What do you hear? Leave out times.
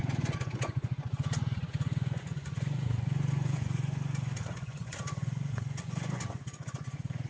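Small motorcycle engine running under load, revving up and down again and again as it is ridden slowly through deep mud ruts.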